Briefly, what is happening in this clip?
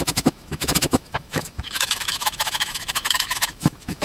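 A chef's knife slicing apples on a plastic cutting board: a string of irregular sharp taps as the blade cuts through and hits the board.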